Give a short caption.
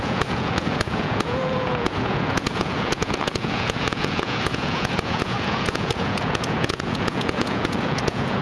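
Aerial fireworks display: a dense, continuous barrage of overlapping bangs and crackles from shells bursting in the sky.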